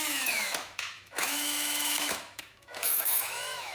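Panasonic 21.6 V cordless hammer drill motor run in three short trigger pulls, each a steady whine that falls in pitch as the chuck coasts down, with a click as each pull starts.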